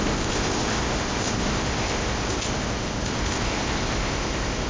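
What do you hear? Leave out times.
Metal wire disentanglement puzzle handled by hand: light, irregular clicks and clinks as the wire loops and rod knock against each other.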